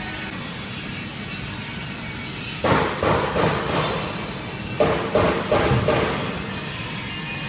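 Vacuum homogenizer mixer running with a steady noise. Two clusters of sharp knocks come about two and a half and four and a half seconds in.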